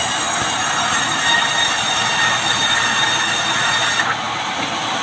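Sawmill band saw cutting through a red meranti board: a loud cutting noise with a steady high whine starts at once and stops abruptly about four seconds in, leaving the saw running with no load.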